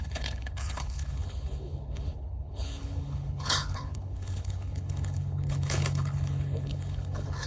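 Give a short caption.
Rustling and crinkling from handling camp gear.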